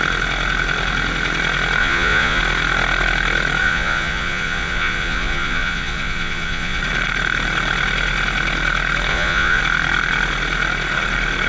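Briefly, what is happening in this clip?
Light aircraft's propeller engine running at low power while taxiing, a steady drone heard close up from on the aircraft.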